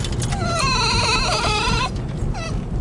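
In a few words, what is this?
dog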